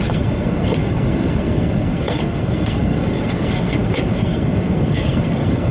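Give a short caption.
Scattered light clicks and clinks of small hard objects knocking together.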